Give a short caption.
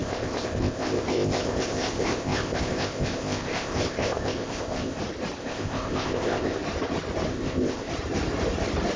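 Passenger carriages of a steam-hauled train running along the track, heard from an open carriage window: a steady running rumble with the wheels clicking on the rails.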